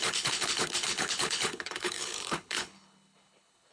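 Vintage manual typewriter typing: a fast run of sharp key strikes, about eight a second, for about two seconds, then a few slower strikes and a last clack nearly three seconds in.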